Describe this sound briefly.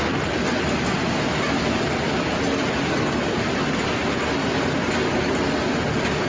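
Circular sawmill running: the large circular head saw and its drive machinery make a loud, steady mechanical noise with a faint constant hum.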